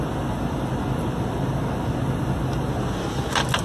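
Steady low hum inside a car cabin. A few short sharp clicks come near the end.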